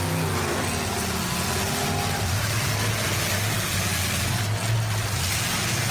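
Demolition derby cars' engines running and revving in the arena, with a rush of noise that swells about five and a half seconds in.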